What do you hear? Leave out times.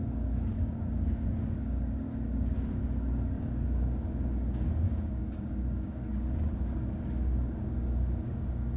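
Interior of a ZAZ city bus on the move: steady engine and drivetrain hum with road noise and a few light rattles.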